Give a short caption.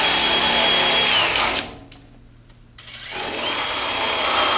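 Cordless drill spinning a small abrasive disc against the steel edge of a fender, sanding it to bare metal to prepare it for welding.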